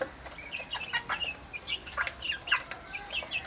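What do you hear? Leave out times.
A flock of young chickens peeping steadily with many short, high calls as they feed, over sharp taps that fit their beaks pecking at feed and the dish.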